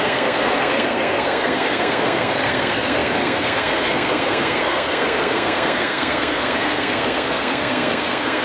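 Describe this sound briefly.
Double-stack container freight train rolling past: a loud, steady rush of steel wheels on rail.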